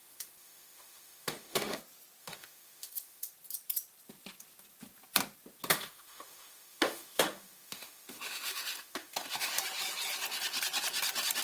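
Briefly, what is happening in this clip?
A spoon scraping and tapping a mixture out of a small bowl into a plastic mixing bowl, in scattered clicks.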